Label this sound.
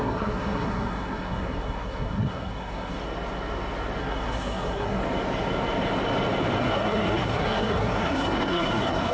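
diesel locomotive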